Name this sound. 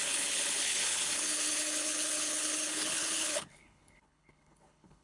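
lathe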